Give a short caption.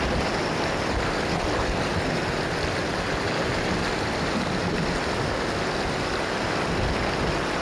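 Steady rush of a shallow river flowing over rocks.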